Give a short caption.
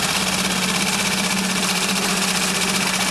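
Tohatsu MFS-3.5A single-cylinder four-stroke outboard running steadily on test, its leg in a barrel of water.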